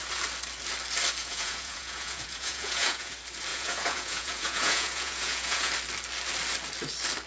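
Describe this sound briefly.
Tissue paper and plastic bubble wrap crinkling and rustling as a wrapped gift is unwrapped by hand, with many sharp crackles throughout.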